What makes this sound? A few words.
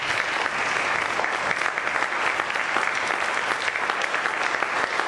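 applause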